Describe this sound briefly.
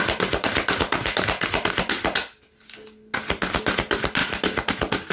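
A deck of tarot cards being shuffled by hand.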